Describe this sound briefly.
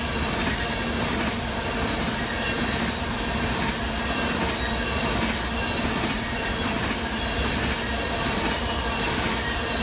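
Freight train of tank cars rolling past at close range: wheels clicking steadily over the rail joints, with high squealing from the wheels on the rails over the rumble.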